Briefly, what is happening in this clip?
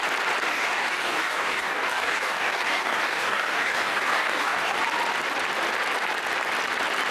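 Large theatre audience applauding steadily, a dense, even clapping that holds at one level throughout.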